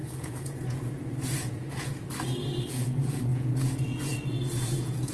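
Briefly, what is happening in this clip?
Silicone spatula stirring and scraping thin vermicelli as it fries in a little ghee in a pan: irregular light scrapes and clicks over a steady low hum.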